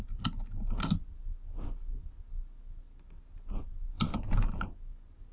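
Computer keyboard keys clicking as text is typed, in scattered keystrokes with a denser run about four seconds in.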